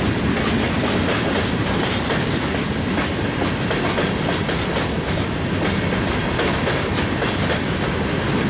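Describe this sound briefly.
Freight train cars rolling past: a loud, steady rumble of steel wheels on rail, with the clickety-clack of wheels over rail joints.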